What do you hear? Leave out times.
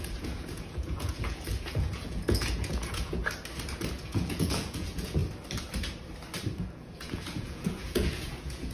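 Several dogs playing tug of war over a plush toy: claws clicking and scrabbling on a hardwood floor in irregular bursts, with low play growling.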